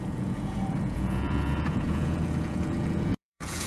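Pickup truck engine and road noise heard from inside the cab while driving slowly, a steady low hum. It cuts off abruptly just before the end, giving way to outdoor noise.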